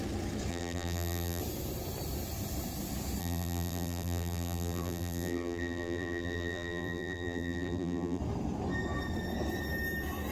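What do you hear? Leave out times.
Loaded freight wagons, boxcars and grain hoppers, rolling past at close range: a steady rumble of steel wheels on the rails, with high wheel squeals coming and going.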